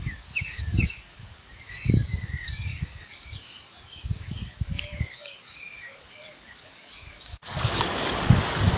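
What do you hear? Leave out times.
Wind gusting on the microphone with small birds chirping.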